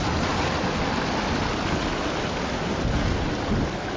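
Seawater rushing and fizzing as a wave surges over the rocks and floods a tidal rock pool, a dense steady wash that starts abruptly.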